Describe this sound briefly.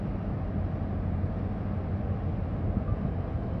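Steady low drone of a large container ship's engines and machinery as it passes close by under way, with a constant deep hum under a broad rumble.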